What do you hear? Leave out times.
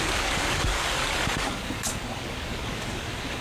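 A steady hiss.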